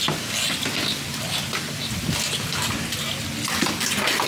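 Live catfish thrashing in shallow water in a plastic basin as a hand grabs at them: wet splashes and slaps, with a busier flurry near the end.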